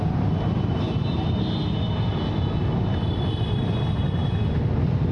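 Three-piston HTP pressure-washer pump, belt-driven by a single-phase electric motor, running steadily with a constant hum and a faint high whine. It is pumping water out of the open hose with no nozzle fitted, as a new pump is run first to purge air before pressure builds.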